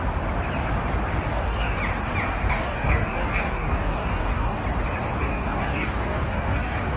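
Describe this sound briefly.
Distant morning birdsong: many birds giving short, scattered calls over a steady low background rumble of outdoor ambience.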